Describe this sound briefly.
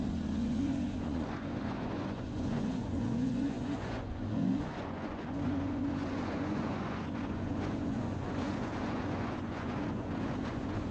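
KTM 250 EXC-F's single-cylinder four-stroke engine running under constantly changing throttle, its pitch rising and falling as the bike is ridden over rough gravel, with stones knocking under the tyres.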